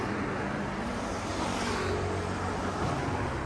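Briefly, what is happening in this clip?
A motor vehicle driving past close by on a city street.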